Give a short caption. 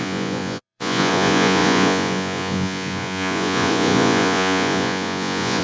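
Ocean surf with wind buffeting the microphone.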